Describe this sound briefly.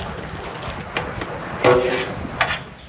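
Cooked cherries and syrup sliding and splashing out of a metal pan into an enamel basin.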